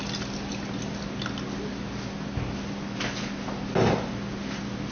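Hot water pouring and dripping from a steel saucepan into a pot of sambar. About four seconds in there is one sharp metal knock.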